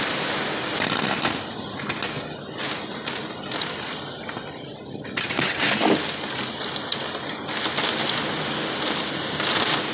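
Hurricane Irma's wind blowing in a steady hiss, with gusts hitting the phone's microphone in loud crackling bursts about half a second in, around five and a half seconds in and again near the end.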